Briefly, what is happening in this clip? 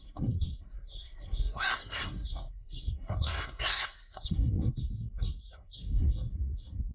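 Chicks peeping in a steady stream of short high calls.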